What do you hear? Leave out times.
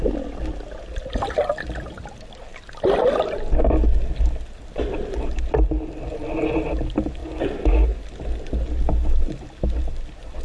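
Underwater sound picked up by a camera in its waterproof housing: low rumbling water movement with many sharp clicks and knocks from the speargun and the diver's hands handling a speared red mullet.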